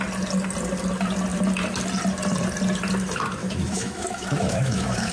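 Bathroom sink tap running, the stream splashing over hands and a small plastic toy monster truck as they are rubbed under it in the basin, with a steady low hum beneath.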